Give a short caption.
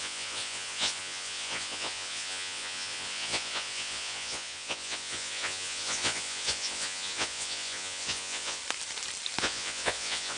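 An egg frying in a pan: a steady sizzling hiss with frequent sharp crackles and pops.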